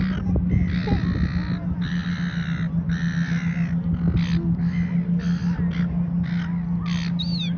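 Crows cawing over and over, a run of harsh caws roughly once or twice a second, some overlapping, over a steady low hum.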